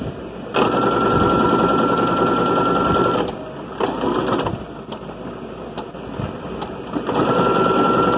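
Domestic sewing machine stitching through layers of fabric in two runs of a few seconds each, with a steady high whine and rapid needle ticking. Between the runs, fabric rustles as it is repositioned under the foot.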